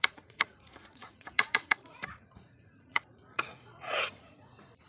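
A cleaver knocking sharply on a wooden chopping block while crushed garlic is worked, about eight knocks spread irregularly, then a longer rasping scrape of the blade across the board a little after four seconds in.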